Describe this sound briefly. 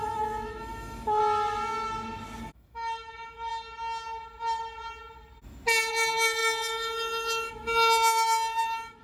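Train horns sounding in a run of clips.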